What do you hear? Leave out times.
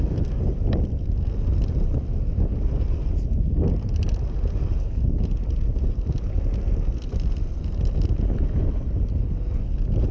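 Wind buffeting the microphone of a rider-mounted camera as a mountain bike rolls fast down a dirt trail, with tyre noise on the dirt and scattered knocks and rattles from the bike over bumps.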